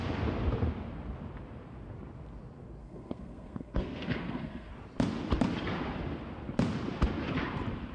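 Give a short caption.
Aerial firework shells bursting.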